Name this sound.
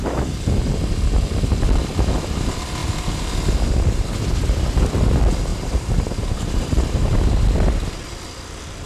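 motorcycle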